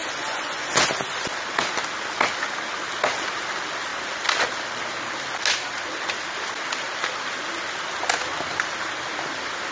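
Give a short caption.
Wood being chopped with a blade.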